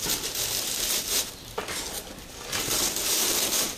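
Dry straw packing rustling and crackling as hands handle mangoes in a straw-lined cardboard box, louder for a second or so near the end.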